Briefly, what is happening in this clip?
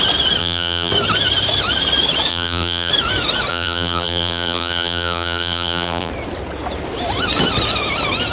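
Redcat Gen7 Pro RC crawler's electric motor and gears whining, the pitch wavering up and down as the throttle changes, in long stretches broken by a few brief pauses.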